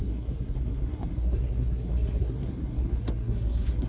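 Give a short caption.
Car being driven: a steady low road-and-engine rumble, with a faint hum that slowly rises in pitch.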